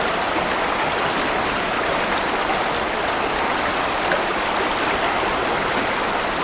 Thunder Creek Bridge - Water Flowing Under Thunder Creek
Thunder Creek flows into Diablo Lake, a man made lake in the North Cascades National Park.
At the time of the recording this section of the park was nearly empty of human visitors, the cool and damp conditions had resulted in considerable blooms of hundreds of species of mushrooms.